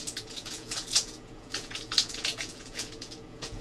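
Foil and plastic card-pack wrapping crinkling and rustling, with a hard plastic graded-card slab clicking as it is handled, in irregular crackles and taps; the sharpest comes about a second in. A low steady hum runs underneath.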